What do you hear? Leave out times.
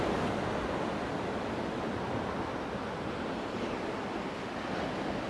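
Sea surf.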